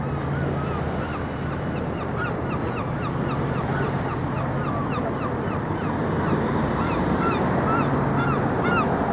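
A flock of geese honking: many short calls in quick succession, over a steady low hum.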